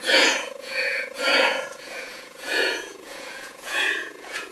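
A boxer's short, sharp hissing exhales, about six of them, each forced out with a punch.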